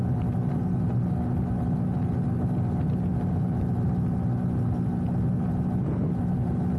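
KTM Duke motorcycle's single-cylinder engine running at steady revs while cruising at highway speed, about 112 km/h, heard from on board. A constant drone with no rise or fall in pitch.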